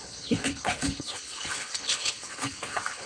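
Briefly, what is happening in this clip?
Sparse knocks, clicks and scrapes of firewood sticks being handled and laid in a ground-level cooking fire.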